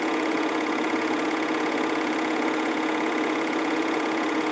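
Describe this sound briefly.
Home-movie film projector running: a steady, unchanging mechanical whir with a few fixed hum tones.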